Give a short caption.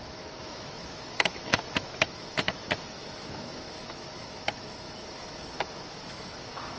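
A quick run of about eight sharp clicks.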